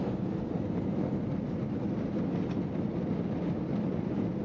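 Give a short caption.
Steady cabin noise of an Airbus A320 taxiing on the ground: the engines running at low power, with the low rumble of the airframe rolling along, heard from inside the cabin at a window seat.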